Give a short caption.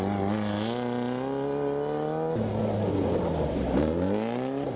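Off-road race cars and buggies passing at speed on a dirt course, their engines revving hard, with the pitch climbing and dropping as they accelerate and shift, one pass after another.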